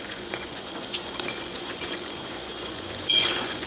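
A spatula stirring chicken and vegetables in curry sauce in a wok, with soft frying and small scrapes. Just after three seconds in, the spatula scrapes hard against the wok, the loudest sound, with a brief metallic ring.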